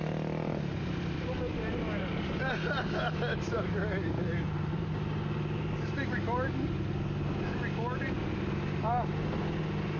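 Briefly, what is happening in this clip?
Side-by-side UTV engine heard from the open cockpit, its pitch climbing and dropping repeatedly as it is driven over sand dunes, with wind and tyre noise throughout.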